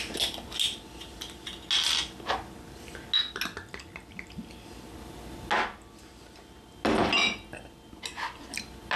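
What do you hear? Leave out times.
A string of separate sharp clinks and knocks of glass and tableware: a green glass soju bottle handled and poured into a shot glass, and metal chopsticks tapping on dishes.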